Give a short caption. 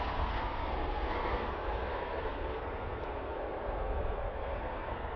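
Jet engine noise of a Royal Air Maroc Boeing 737-800 and its CFM56 turbofans, rolling along the runway: a steady rush that slowly fades as the aircraft moves away.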